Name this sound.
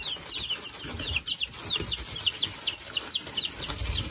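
chicks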